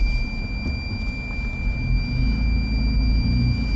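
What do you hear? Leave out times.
Low rumble inside a vehicle's cab as it moves slowly over rough ground, swelling and easing, with scattered knocks and rattles. A steady high-pitched whine runs underneath.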